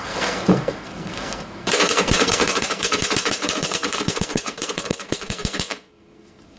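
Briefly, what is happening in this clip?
Torpedo 15 portable typewriter being typed on: fast runs of sharp key strikes in bursts, broken by pauses.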